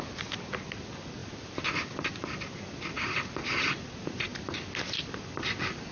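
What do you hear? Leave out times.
Handwriting on grid paper: short scratchy strokes of the tip on the page with small sharp taps, coming in irregular clusters as numbers and a fraction are written out.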